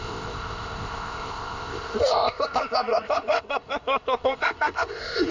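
A person's high-pitched voice giving a rapid run of short cries, about five a second, over a steady hiss; it cuts off suddenly near the end.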